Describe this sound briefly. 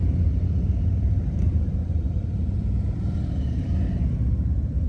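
Dozens of police motorcycles riding slowly past in a long column, their engines making a steady, deep, continuous rumble with now and then a brief rev.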